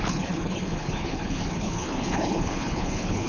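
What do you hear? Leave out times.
Engine idling steadily.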